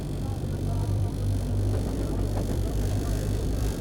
Poznan, Winogrady district, PST route - tram line 16
traveling on the fast tram route towards Piatkowo district (big residential district in north of Poznan). the tram car is an old model from the 80s. most of its parts rattle, vibrate, grind and whine during the ride. tram is full of passengers. conversations, phone calls, sighs due to crowd.
Poznan, Poland